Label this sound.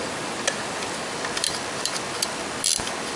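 pocket watch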